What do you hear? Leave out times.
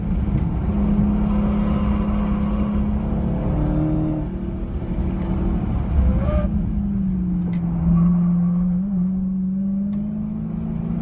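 Dodge Charger Hellcat's supercharged 6.2-litre V8 heard from inside the cabin at track pace, running hard under throttle.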